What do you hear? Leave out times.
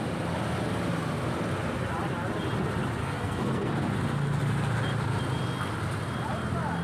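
Roadside traffic: truck and other vehicle engines running and passing.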